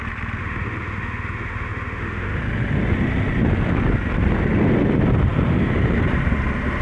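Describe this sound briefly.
Motorcycle engine running steadily while riding along a steep, narrow mountain pass, picked up by a camera on the bike.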